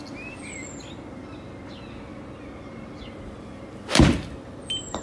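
A golf club striking a ball off a hitting mat on a full 9-iron swing: one sharp crack about four seconds in. Two much fainter knocks follow about a second later.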